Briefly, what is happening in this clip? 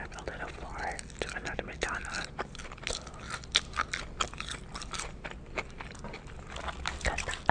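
Close-miked eating sounds: a person biting and chewing French fries, with a dense run of small wet mouth clicks and smacks.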